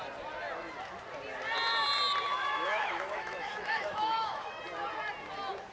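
Spectators' voices calling and shouting over one another, loudest from about one and a half seconds in.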